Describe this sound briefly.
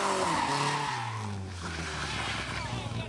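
Rally cars, among them a Mitsubishi Lancer Evolution, driven flat out past the stage side, engines revving high and dropping back again and again as they shift gears and pass by.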